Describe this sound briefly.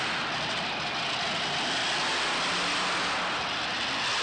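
Monster truck engine revving hard as the truck drives around the dirt arena floor. It is very loud and dense throughout, with the engine's pitch rising and falling a little.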